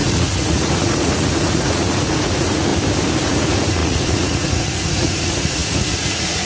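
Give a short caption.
Motor-driven maize crushing mill running steadily under load, grinding maize kernels into chicken feed meal: a loud, constant mechanical noise with a hiss over it.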